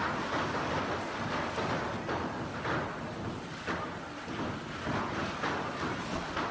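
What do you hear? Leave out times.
Fireworks in a burning shophouse fire going off in a rapid, continuous run of pops and crackles.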